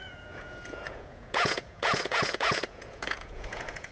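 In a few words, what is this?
airsoft gun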